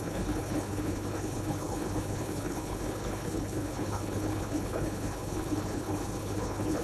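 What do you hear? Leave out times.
Aquarium equipment running: a steady hum with the trickle of moving water.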